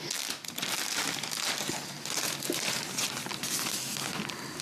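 Large plastic Ziploc bag crinkling as it is opened and a beef roast is slid into it: a string of irregular, crackly rustles.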